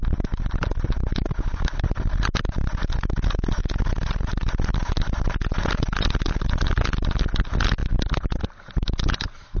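Snowboard riding over snow, with wind buffeting the microphone: a loud, rough rush of noise with scraping and crackling from the board. Near the end the noise drops away as the board stops in a spray of snow.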